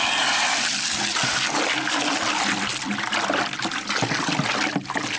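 Garden hose running full into a plastic bucket: a steady rush of water splashing into it, filling it quickly. The rush turns more broken and splashy over the second half as the water level rises.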